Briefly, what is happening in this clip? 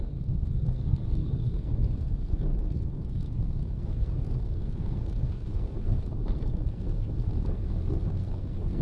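Wind rushing over the microphone of a camera on a moving bicycle: a steady, loud low rumble.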